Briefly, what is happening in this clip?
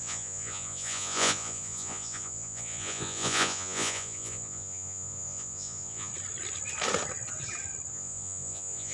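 Steady high-pitched insect drone, with a few scattered rustles and light knocks from hands working among dead leaves and twigs.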